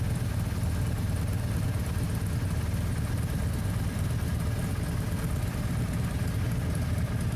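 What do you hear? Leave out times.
Engines of a group of touring motorcycles running at low speed.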